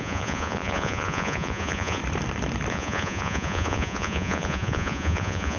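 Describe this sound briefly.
Steady rain, a dense patter of drops.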